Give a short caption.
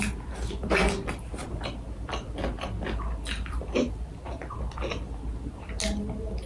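Close-up chewing and eating by hand: faint wet mouth sounds and small clicks and smacks as rice and meat curry are chewed.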